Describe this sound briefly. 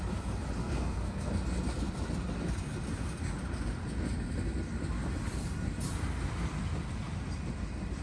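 Freight train of tank cars and covered hopper cars rolling past at steady speed: a continuous rumble of steel wheels on rail, with clickety-clack as the wheels cross the rail joints.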